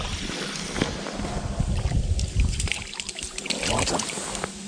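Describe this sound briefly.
Water lapping and trickling, under an uneven gusty low rumble with scattered small clicks.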